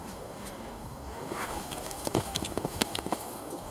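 Footsteps on an outdoor path: a quick run of sharp clicks and taps from about two seconds in, over faint steady outdoor background noise.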